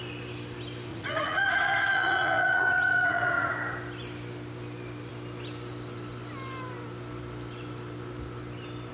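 A rooster crows once, starting about a second in and lasting roughly two and a half seconds, ending on a long, slightly falling note.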